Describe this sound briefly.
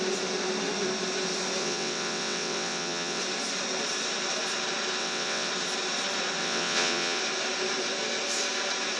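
Cabin running noise of a Škoda 15Tr articulated trolleybus: a steady electric whine and hum over road noise.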